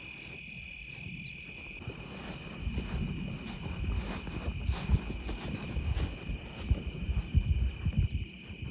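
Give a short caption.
Field insects such as crickets chirring steadily, a constant high buzz at two pitches, over soft low thumps.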